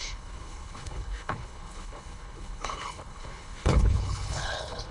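Light metal clicks of snap ring pliers at the base of a car's gear shifter, then one sudden loud metal clunk with a deep thump about four seconds in as the stock shift lever is pulled free of its housing.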